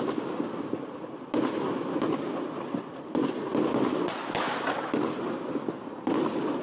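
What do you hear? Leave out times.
Fireworks display.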